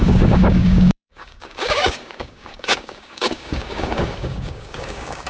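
A boat's motor running steadily under way, with wind on the microphone, stops abruptly about a second in. Then a jacket rustles and its zipper is pulled up to the collar in a few short strokes.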